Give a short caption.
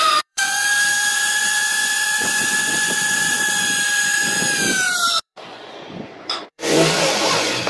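Makita 3600H plunge router with a 45-degree chamfer bit cutting the edge of a veneered panel: a loud, high motor whine that wavers slightly as it cuts.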